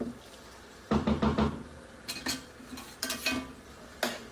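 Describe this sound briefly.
A utensil knocking and clinking against a metal frying pan as tomato sauce is scraped out of it. The knocks come in a string of sharp separate hits.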